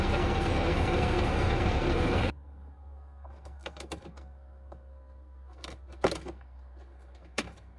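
Scania R truck's diesel engine running steadily, cutting off abruptly about two and a half seconds in. Then a faint low hum in the cab with a series of sharp clicks and knocks from the ignition key and dashboard controls being handled.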